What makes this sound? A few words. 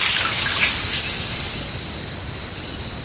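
splash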